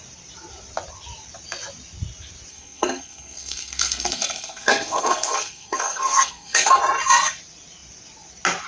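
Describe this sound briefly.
Metal spoon knocking and scraping against a stainless steel saucepan and a glass bowl, in sharp separate clinks.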